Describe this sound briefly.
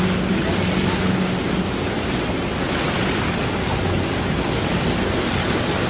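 Wind buffeting the microphone over the wash of open water.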